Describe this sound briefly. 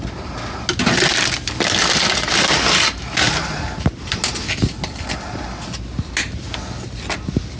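Crinkling and rustling of a waxed-paper graham cracker sleeve in irregular bursts as crackers are pulled out and laid in the pan, with a few single sharp clicks in the later part as crackers are snapped to fit.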